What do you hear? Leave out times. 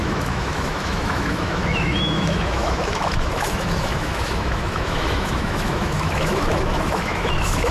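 Flowing stream water rushing steadily around a wading angler, with a low rumble underneath and a few short high chirps.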